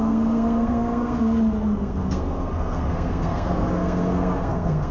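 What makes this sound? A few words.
race car engine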